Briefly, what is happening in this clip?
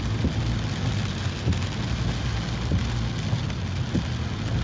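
Heavy rain falling on a car's roof and windshield, heard from inside the moving car: a dense hiss of drops with scattered small ticks over a steady low rumble.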